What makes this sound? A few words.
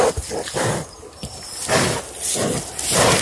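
bull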